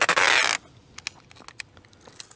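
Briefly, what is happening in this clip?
Packing tape being pulled off its roll to bind a stack of soap bars.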